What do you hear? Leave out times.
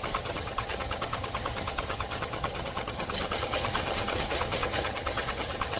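Small electric motor driving a miniature rice thresher's drum by belt, running with a fast, steady rattle, while rice stalks held against the spinning drum add a hissing swish in stretches.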